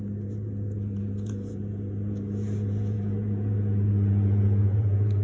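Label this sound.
cordless screwdriver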